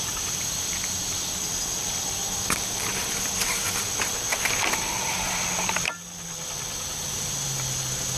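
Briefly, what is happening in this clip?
Steady high-pitched chorus of insects.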